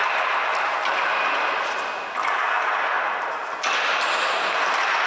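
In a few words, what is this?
soundtrack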